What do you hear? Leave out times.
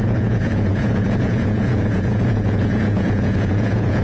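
Motorcycle engine idling steadily with an even low hum, unchanged in level, while the rider gets ready to move off.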